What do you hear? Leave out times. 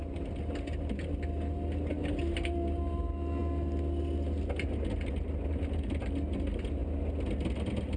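Bobcat E50 mini excavator's diesel engine running steadily under load, with hydraulic whine tones that shift in pitch as the controls are worked.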